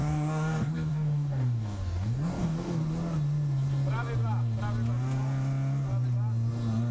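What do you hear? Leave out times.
Peugeot 306 Group A rally car's four-cylinder engine heard from inside the cabin, revving up and dropping away again and again as the car accelerates, changes gear and slows for corners on a rally stage.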